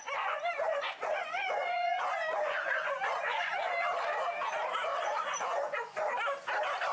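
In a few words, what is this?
dog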